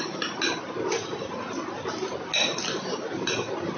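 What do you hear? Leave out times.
Spoon clinking and scraping in a serving bowl and on plates: scattered light clinks.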